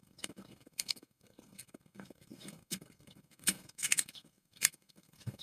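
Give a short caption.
Utility-knife blade cutting into wooden popsicle sticks: short scraping strokes.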